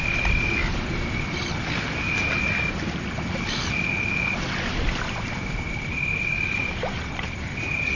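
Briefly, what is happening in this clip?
Night-time outdoor ambience.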